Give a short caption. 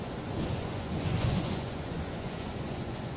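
Ride noise heard from the upper deck of a moving double-decker bus.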